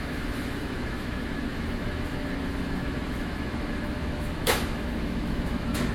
永安漁港, Xinwu Dist. - restaurant and market
walking in the Sightseeing restaurant market, Is preparing for business